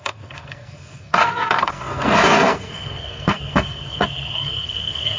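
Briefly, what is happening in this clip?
Clicks and knocks of plastic as the top cover of a Usha electric iron is worked open with a screwdriver.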